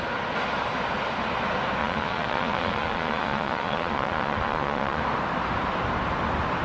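ED4M DC electric multiple unit receding into the distance, its faint motor tones fading early on and its rolling noise merging into a steady background rush.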